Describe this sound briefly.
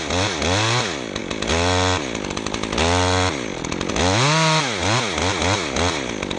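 Stihl chainsaw revved up to full throttle and let back down, over and over. It runs in a few long high-revving bursts.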